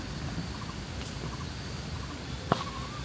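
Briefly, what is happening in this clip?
Birds calling.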